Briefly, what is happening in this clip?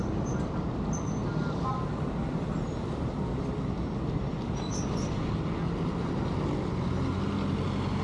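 Street traffic noise, a steady roar of vehicles.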